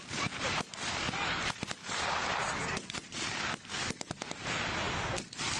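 Blank-firing rifles and machine guns in a mock battle: sharp shots, some single and some in quick runs of several, going on throughout.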